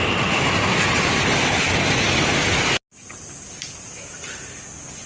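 A loud, steady rushing noise of open-air bridge ambience cuts off abruptly about two and a half seconds in. It gives way to crickets chirring steadily at a high pitch, with a single sharp click a second later.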